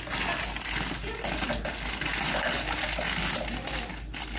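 Crinkling of a plastic bag of baby carrots as it is shaken and tipped to empty the carrots out.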